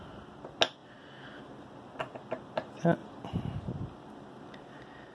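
An Intel Core i7-7700K processor being set by hand into the machined metal seat of a Rockit 99 delid tool. There is one sharp click about half a second in, then a few lighter clicks and taps about one and a half to two and a half seconds in, with soft handling noise.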